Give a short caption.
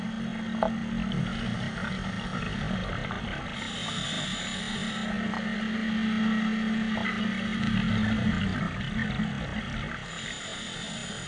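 A diver breathing through a scuba regulator underwater.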